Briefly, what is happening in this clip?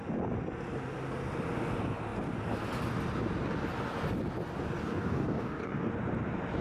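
Street traffic and a 1995 KME fire engine running as it pulls away, under heavy wind buffeting on the microphone.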